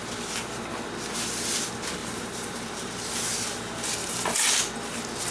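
Crepe paper rustling as it is picked up and handled, with one short, loud crinkle a little past halfway.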